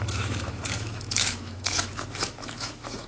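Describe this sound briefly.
Close-up eating sounds: wet chewing and lip smacking with crisp crunchy bites, picked up by clip-on microphones, in irregular short smacks throughout.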